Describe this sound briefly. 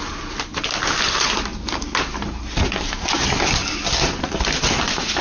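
Folded paper poster being pulled open, its stuck-together folds crackling and tearing apart in irregular snaps. The owner suspects the print had not dried before the poster was folded.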